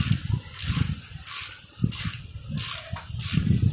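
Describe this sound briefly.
Small ratchet wrench with a socket bit clicking as it is swung back and forth, loosening the bolt of a motorcycle's bar-end weight.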